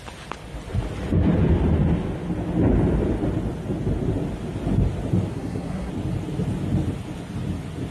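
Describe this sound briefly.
Heavy rain falling steadily.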